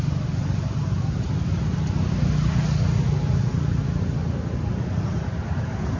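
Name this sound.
vehicle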